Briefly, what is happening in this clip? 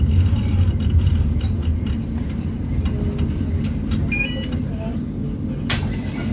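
Tram running on its rails, heard from inside the passenger car.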